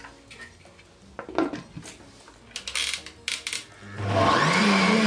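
A few clicks and knocks as the lid is fitted onto a glass-jug countertop blender. About four seconds in, the blender's motor starts, rises in pitch as it spins up, then runs steadily, blending cubed raw potatoes with water.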